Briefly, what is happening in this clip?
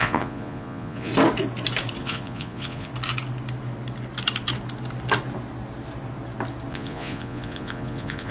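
Irregular clicks, taps and knocks of a plastic clamp mount being handled and fitted onto a quadcopter's frame arm, over a low steady hum.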